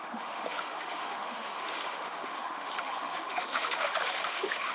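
River water rushing and trickling along the side of a boat, with many small splashes.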